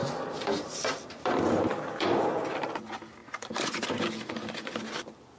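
A series of knocks and scrapes of aluminium capacitor cans being handled and set down on a tabletop, with one sharp knock near the end.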